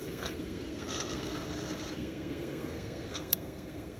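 Steady low rumble of wind on the microphone, with a few light clicks of fishing tackle being handled while rigging for a cast.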